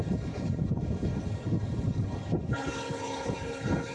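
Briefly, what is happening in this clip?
Multi-note horn of a WDP4D diesel locomotive hauling an express running through a station without stopping: one blast ends just as the sound opens.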